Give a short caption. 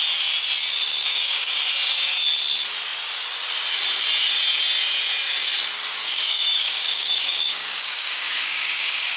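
Angle grinder grinding the steel of an old sawmill blade: a continuous hissing grind of disc on metal.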